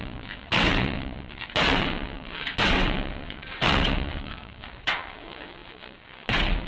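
Heavy bangs on a steel shipping-container door, about one a second, each booming and ringing out before the next. The door is being forced open during a breaching drill.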